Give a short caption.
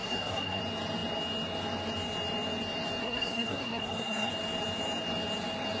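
Military jet engines running on the runway: a loud, steady rush with a high, steady whine over it.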